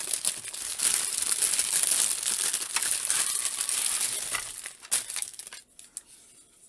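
Clear plastic packaging film crinkling as it is pulled off grey plastic diorama panels. The crinkling dies away about four and a half seconds in, and is followed by a couple of light clicks as a plastic wall panel is handled.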